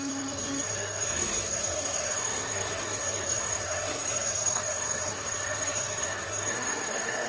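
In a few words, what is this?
vacuum cleaner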